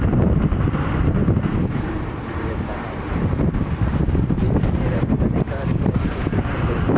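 Wind buffeting the phone's microphone: a loud, uneven low rumble and rush, with a brief easing about two and a half seconds in.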